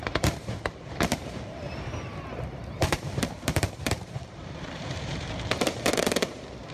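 Aerial fireworks shells bursting: a string of sharp bangs, some in quick clusters, with a dense run of rapid crackling near the end.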